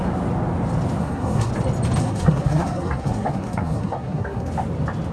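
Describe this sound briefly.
Scania K 360 IB bus under way, heard from the cab: a steady engine and road hum, with an occasional sharp rattle.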